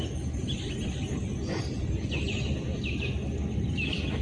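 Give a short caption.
A bird calling in several short runs of quick chirps, over a steady low rumble.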